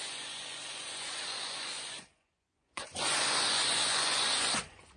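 MJJC snow foam lance on a pressure washer spraying foam, a steady hiss of spray. It breaks off about two seconds in, then comes back louder for about two seconds and stops sharply.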